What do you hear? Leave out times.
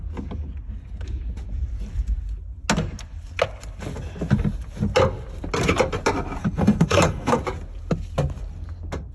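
Hand tool work on a car's hybrid battery pack: irregular sharp clicks and knocks of a metal tool against the battery's metal casing and plastic ducting, with stretches of scraping and handling noise.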